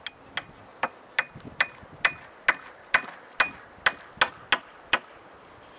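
About thirteen sharp blows, roughly two and a half a second, driving a whittled wooden peg into a drilled hole in a chair leg; each strike has a short ring, and the blows stop about a second before the end.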